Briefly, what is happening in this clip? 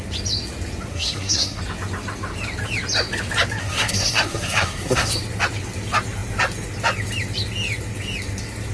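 Penned partridges and chickens calling: quick runs of clucking notes with high chirps scattered throughout, over a steady low hum.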